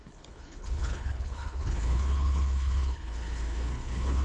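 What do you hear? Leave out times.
A motor vehicle moving off.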